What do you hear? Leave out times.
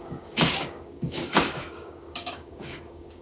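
A kitchen knife cutting onion and tomato into wedges on a plastic cutting board.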